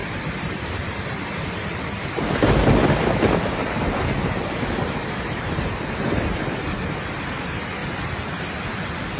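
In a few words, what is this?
floodwater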